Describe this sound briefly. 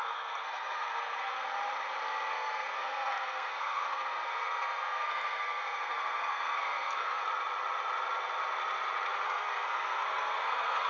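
DCC sound decoder in a Bachmann Class 150 Sprinter model playing its recorded Class 150 diesel engine sound through the model's speaker as the train runs.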